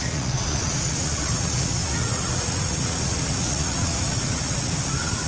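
Steady outdoor forest ambience: a constant high-pitched insect drone over a low, uneven rumble.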